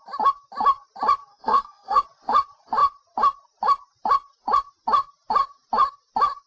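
White-breasted waterhen (ruak-ruak) calling: an even, unbroken series of short harsh notes, a little more than two a second. It is a bird-catcher's lure recording, the call of a female used to draw in males.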